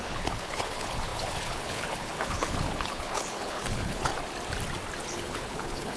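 Seawater lapping and trickling at the water's edge, with many small scattered ticks and splashes over a low, uneven rumble.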